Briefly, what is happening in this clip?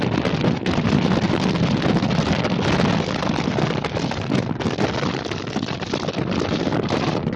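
Steady wind rushing and buffeting over the microphone, with the low rumble of a moving vehicle underneath.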